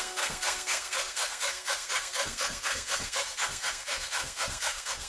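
An onion being grated by hand on a grater: a steady run of rasping strokes, about five or six a second.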